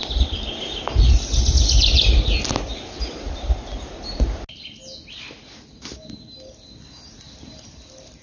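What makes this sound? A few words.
songbird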